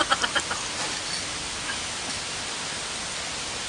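A rapid series of small animal chirps, about ten a second, fading out within the first second, then only quiet room tone.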